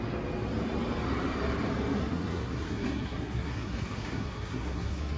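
A car engine running with a steady low rumble, and a couple of faint clicks about three and four seconds in.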